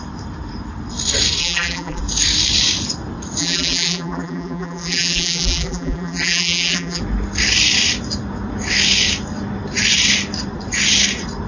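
A thin blade slicing through a moulded ball of packed kinetic sand, each cut a short gritty scrape. There are about eleven cuts, roughly one a second.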